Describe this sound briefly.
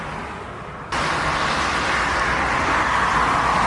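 Jet airliner engine noise on landing approach.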